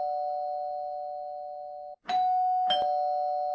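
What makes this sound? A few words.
chime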